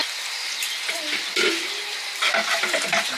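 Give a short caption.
Water pouring from a hose pipe into a metal basin while steel cups and dishes are rinsed, with splashing and frequent clinks of metal on metal.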